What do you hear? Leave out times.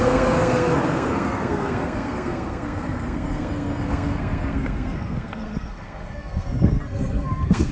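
Peterbilt 520 garbage truck with a McNeilus ZR automated side-loader arm at work.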